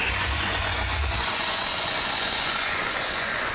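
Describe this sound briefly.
Steam car-wash machine's spray gun hissing steadily as it blasts steam.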